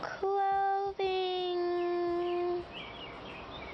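A voice singing two long held notes on nearly the same pitch, a short one and then one about a second and a half long that sags slightly in pitch before it stops.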